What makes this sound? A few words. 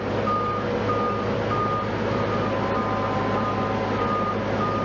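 reversing alarm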